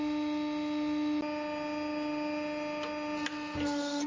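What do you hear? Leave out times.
Hydraulic power pack running: electric motor and pump with a steady, loud whine.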